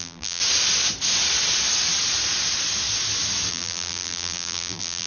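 Husky HVLP gravity-feed spray gun hissing steadily as it sprays water-thinned latex paint, stopping briefly three times.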